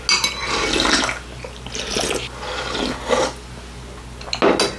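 People slurping soup and milk straight from glass bowls, in several short noisy pulls, with a sharp click near the end.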